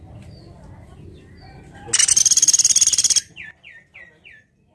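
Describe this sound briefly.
Pelatuk beras (Sunda pygmy woodpecker) calling.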